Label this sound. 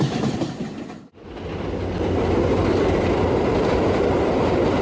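train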